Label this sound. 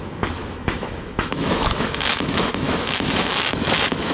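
fireworks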